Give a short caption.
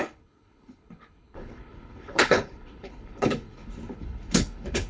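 Workshop handling noise: a series of sharp knocks and clicks as tools and parts are picked up and set down.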